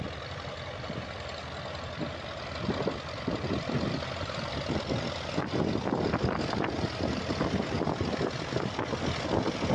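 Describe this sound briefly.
Small vintage tractor engines working under load as they pull ploughs through heavy, sticky soil, with several tractors passing close by one after another.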